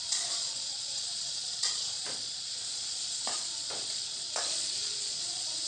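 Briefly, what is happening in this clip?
River prawns with onion sizzling in hot oil in a wok, with a steady hiss, while a spatula stirs them, scraping and now and then knocking sharply against the pan.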